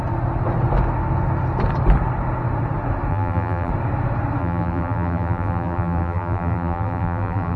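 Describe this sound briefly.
Car driving: a steady engine and road hum, with a few light knocks scattered through it.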